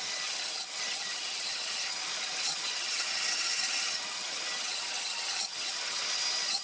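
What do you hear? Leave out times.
Carbide burr in a handheld rotary tool cutting into cast aluminum, a steady high whine whose pitch wavers as the burr loads and unloads, with intermittent chatter from pressing the burr too hard.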